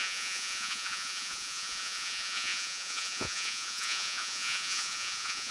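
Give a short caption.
Steady hissing scrape of snow-sports gear sliding over the snow while being towed up a drag lift.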